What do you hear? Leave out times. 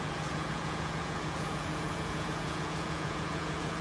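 Steady low mechanical hum, unchanging in pitch and level.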